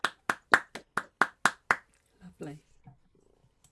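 Hand clapping over a video call: a steady run of claps, about four a second, stopping about two seconds in, followed by a few faint words.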